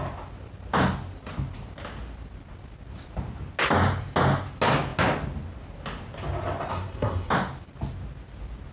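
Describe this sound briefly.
Table tennis ball being served with underspin.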